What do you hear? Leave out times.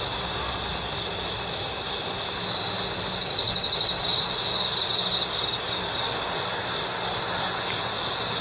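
Crickets (Gryllidae) chirping: a steady, high-pitched chorus.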